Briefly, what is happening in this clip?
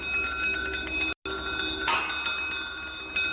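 Small ring-shaped object rolling and clattering along a long metal channel, setting the metal ringing with several sustained high tones and repeated sharp clinks.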